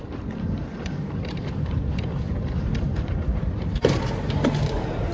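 Outdoor street background noise, a steady low rumble, with a single sharp knock about three and a half seconds in.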